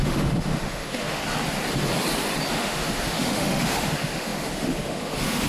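Small Baltic Sea waves washing onto a sandy shore and along a wooden groyne, a steady hiss of surf that swells softly a couple of times, with light wind buffeting the microphone.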